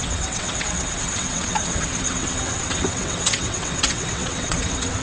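An insect trilling steadily and high-pitched, with a few sharp clicks, the two loudest about three and a half and four seconds in.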